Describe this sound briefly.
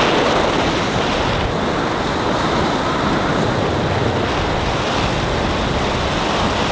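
Wind buffeting the microphone of a camera mounted outside a moving car, over the rumble of tyres on rough, cracked asphalt.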